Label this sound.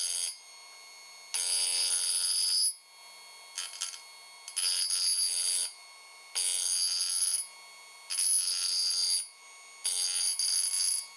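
bench grinder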